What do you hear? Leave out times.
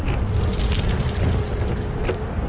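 Wind rumbling on the phone's microphone during a bicycle ride, over the steady noise of street traffic.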